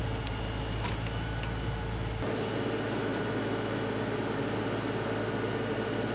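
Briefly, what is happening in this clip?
LS compact tractor's diesel engine running steadily, driving the backhoe hydraulics as the bucket digs out a stump, with scattered knocks and clanks of the bucket striking soil and roots.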